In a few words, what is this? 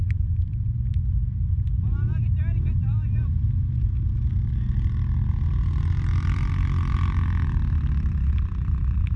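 ATV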